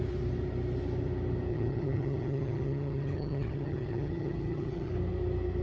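A steady low rumble with a constant hum running through it, unchanging throughout.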